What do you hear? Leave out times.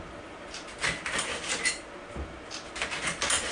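Kitchen knife slicing a lemon into rounds on a chopping board.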